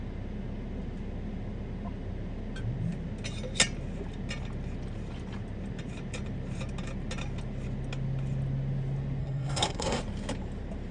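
Steady low hum of a vehicle's interior, with a sharp click about three and a half seconds in, a few lighter clicks, and a short burst of clinking clicks near the end.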